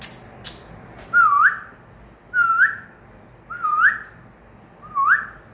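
Cockatiel whistling four short notes about a second apart, each dipping slightly and then sweeping sharply upward. Two sharp clicks come just before the first whistle.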